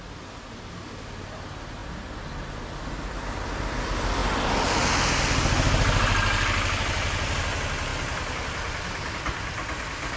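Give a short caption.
Several vehicles passing one after another on a wet road, each a swell of tyre hiss over a low engine hum that rises and fades.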